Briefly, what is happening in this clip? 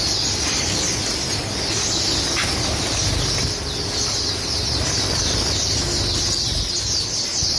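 Gouldian finches fluttering and flapping their wings in a wire aviary cage, over a steady, dense high chorus of many small caged birds chirping.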